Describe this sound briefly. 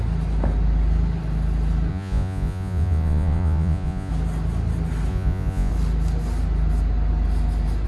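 A cloth rag rubbing and scuffing over the aluminium oil pan and the LT4 engine block's pan rail, wiping off oil.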